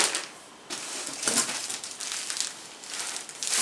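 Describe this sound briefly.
Plastic packaging bags around folded T-shirts crinkling and rustling as they are handled, in several short bursts.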